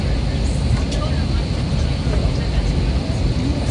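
Steady low drone of an airliner cabin's air-conditioning and ventilation while the plane is parked at the gate, with faint voices in the background.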